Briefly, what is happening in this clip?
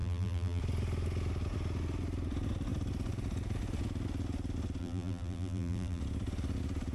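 Dirt bike engine running steadily as the bike is ridden, loud and close to the microphone.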